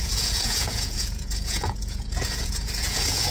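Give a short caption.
Handling noise over a steady low hum: a few scattered small clicks and taps.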